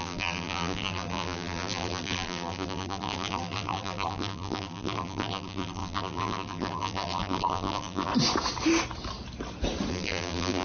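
Dog licking from a paper cup held out to it: a run of quick wet licks and small clicks of tongue on paper. About eight seconds in comes a brief low vocal sound.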